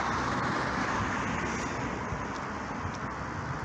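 Road traffic: a car passing close by, its tyre and road noise fading steadily as it moves away.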